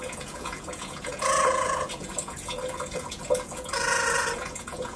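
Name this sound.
lory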